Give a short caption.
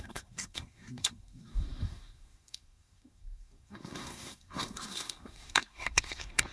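Scattered clicks, clinks and scrapes of steel plates and dishes being handled, with a few short rustling bursts.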